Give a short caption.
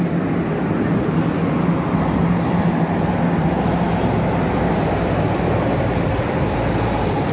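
Heavy diesel truck engine running loud and close, with a steady low hum over a broad rumble.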